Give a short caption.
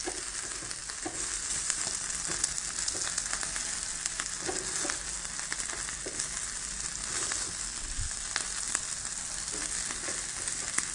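Butter-basted chicken pieces sizzling and crackling on a hot perforated grill plate, with metal tongs now and then knocking against the pieces and the plate as they are turned.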